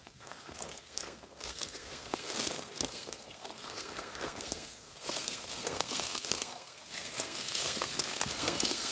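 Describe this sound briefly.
Dry reeds and dead grass rustling and crackling without pause as they are pushed through and trampled.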